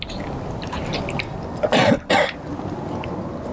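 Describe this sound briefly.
A dog chewing raw turkey, with a run of small wet clicks and crunches.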